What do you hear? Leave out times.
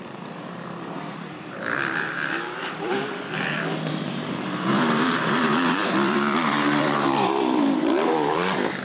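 Motocross dirt bike engines revving as bikes ride past on a dirt track, the pitch rising and falling with the throttle.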